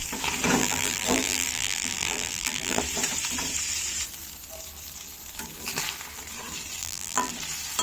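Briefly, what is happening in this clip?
Fish intestines and fat sizzling in hot oil in a kadhai, with a steel spatula scraping and clinking against the pan as the pieces are stirred and turned.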